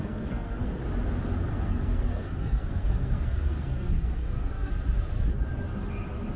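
City street traffic: cars and a truck driving past at an intersection, a low rumble that swells through the middle and eases near the end.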